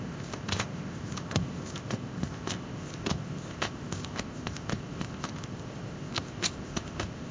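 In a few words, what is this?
trading cards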